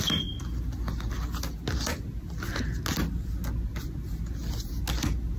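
A few light taps and clicks spaced out over several seconds, over a faint low steady hum: tarot cards being handled and set down.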